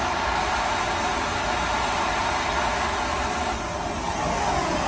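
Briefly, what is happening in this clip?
Handheld gas blowtorch burning with a steady hiss, its flame played over wet oil paint on a canvas.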